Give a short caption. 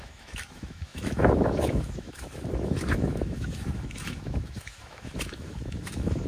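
Snow boots tramping through wet, sloppy mud: squelching, sloshing footsteps with sharper clicks of single steps.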